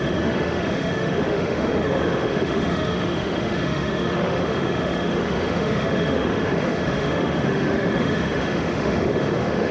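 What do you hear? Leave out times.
Tour helicopter's turbine engine and rotor running steadily: a dense, even thrum with thin, steady high-pitched whine tones over it.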